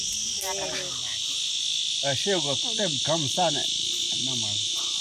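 Insects droning in a steady high-pitched buzz, with children's voices calling faintly a little past halfway.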